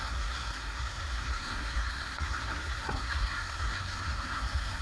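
Water-park ambience: steady rushing water under a low, uneven rumble, with a couple of faint clicks near the middle.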